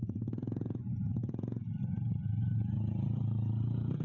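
Small motorcycle engine running steadily at low revs as the bike rolls downhill loaded with oil palm fruit bunches, with some clatter from the laden rack.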